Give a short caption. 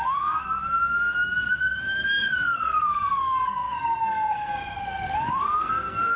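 Emergency vehicle siren wailing.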